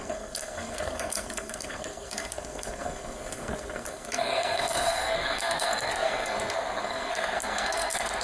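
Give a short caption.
Small motor of a Discovery Kids Tornado Lab running at top speed to spin its water vortex, with rapid mechanical clicking and rattling.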